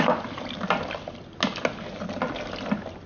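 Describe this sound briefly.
Water and raw green peanuts sloshing and clattering softly as a wooden spurtle stirs them in a stainless steel pressure-cooker pot.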